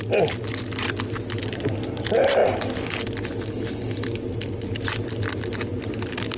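Foil wrapper of a Pokémon booster pack being torn open and crinkled by hand, a run of small crackles and rips, as the cards are slid out. A low steady hum runs underneath.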